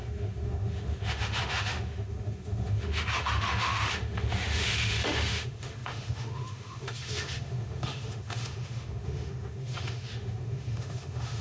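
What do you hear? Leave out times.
Crimped metal pastry cutter scraping through dough onto a wooden board, with dough handled and rubbed on the board.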